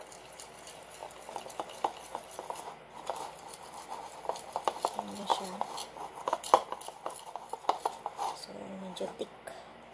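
A whisk stirring thick tempura-flour batter in a bowl just after water is added: a quick, uneven run of light clinks and scrapes against the bowl that stops about nine and a half seconds in.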